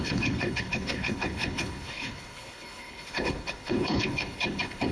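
Front brake rotor of a Ford F-250 Super Duty being rocked and pulled on its rust-bound hub: a quick run of small metallic clicks and ticks, then a few heavier clunks about three and four seconds in.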